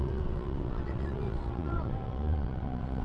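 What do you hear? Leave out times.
Electric commuter train heard from inside the carriage.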